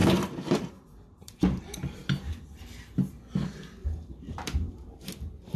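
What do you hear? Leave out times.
Metal winch parts being handled on a workbench.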